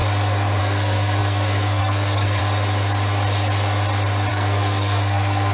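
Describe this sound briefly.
Axminster Craft wood lathe running at a steady speed, its motor giving a constant low hum, while very fine 3000-grit sandpaper held against the spinning olivewood pen blanks makes an even hiss. At this fine grit the sanding noise is slight.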